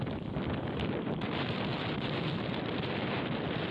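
Loud, steady wind rush buffeting a helmet-mounted camera's microphone as the wearer rides a bicycle along a trail.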